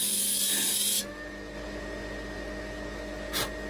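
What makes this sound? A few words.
disc sander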